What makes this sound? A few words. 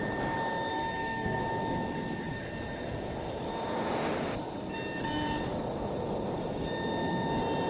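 CNC router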